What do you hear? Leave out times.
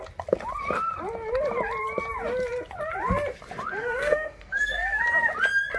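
Newborn Weimaraner puppy crying.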